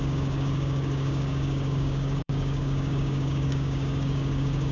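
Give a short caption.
Helicopter in flight: a loud, steady engine and rotor drone with a deep hum and its overtone.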